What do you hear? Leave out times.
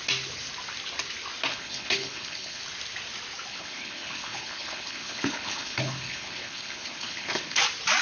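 Bamboo poles knocking together and being struck and split with a machete: a long run of sharp, irregular knocks and cracks, some with a short hollow ring.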